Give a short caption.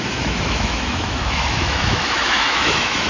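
EMR Regional diesel multiple unit passing close by at speed.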